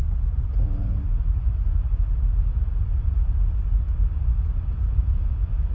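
Steady low rumble of background noise, with a brief faint hum about a second in and a few faint clicks.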